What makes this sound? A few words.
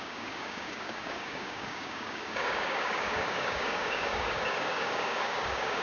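river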